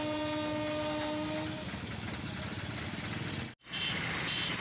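Electric locomotive passing a level crossing with its horn sounding one steady note that stops about two seconds in, over the rumble of the train. The sound cuts out briefly near the end, then a two-wheeler's engine idles.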